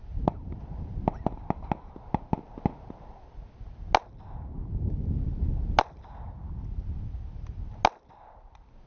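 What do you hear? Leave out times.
Walther P22 .22LR pistol firing Federal Champion rounds.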